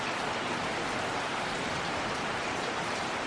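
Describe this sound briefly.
Steady rain falling on leaves and hard surfaces: an even hiss of rainfall with scattered individual drop ticks.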